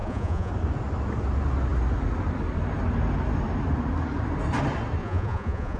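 City street traffic: cars passing, with a steady road noise and low rumble. One sharp knock stands out about five seconds in.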